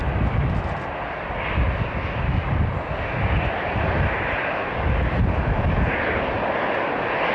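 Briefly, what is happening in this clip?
Boeing 747-400F jet engines on approach and landing: a steady jet roar with whine tones that slowly fall in pitch.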